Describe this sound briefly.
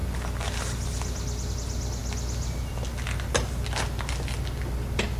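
Handling noise of an old electric drill that is switched off: a few light knocks as it is picked up and its bit is set against a wooden board, over a steady low hum.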